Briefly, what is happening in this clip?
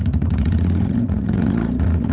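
Honda VTX 1300 V-twin engine running loud through Cobra aftermarket exhaust pipes.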